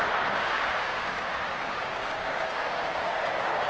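A large theatre audience responding to a punchline with a steady wash of applause and laughter that eases off slightly before the comedian speaks again.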